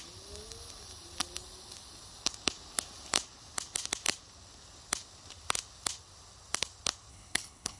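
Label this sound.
firework fountain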